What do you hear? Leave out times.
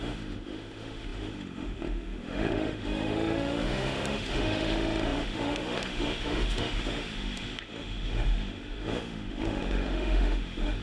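Pit bike engine revving up and down again and again as the rider opens and closes the throttle while riding a dirt track, heard from a helmet-mounted camera.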